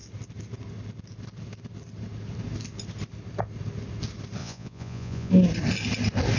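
Cutlery clinking lightly against a plate as food is tasted, a few scattered clicks. About five and a half seconds in, a louder, denser noise comes in.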